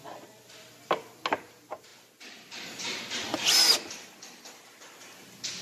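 A cordless drill driving a screw into a wooden furniture frame, its motor whining for a second or so about two and a half seconds in and again briefly near the end. Before that, a few sharp knocks of wooden parts being handled.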